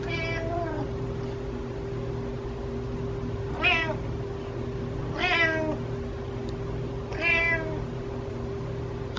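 Domestic cat meowing repeatedly: five meows about two seconds apart, each rising then falling in pitch. A steady low hum runs underneath, with a sharp click near the start.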